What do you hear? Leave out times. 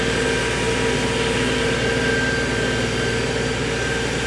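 LS XR3135 compact tractor's diesel engine running steadily while its backhoe digs and scrapes topsoil, with a constant pitched hum over the engine note.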